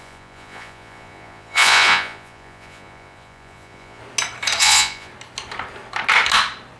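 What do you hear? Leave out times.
M1 Garand rifle's action worked by hand: a series of sharp metallic clicks and clacks as the receiver is thumbed and the bolt slams.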